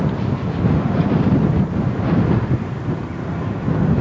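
Wind buffeting the camcorder microphone, a rumbling, gusting noise that rises and falls.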